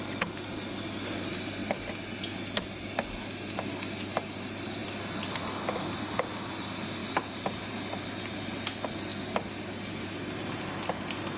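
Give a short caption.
Cubes of lamb tail fat sizzling and crackling in a hot frying pan.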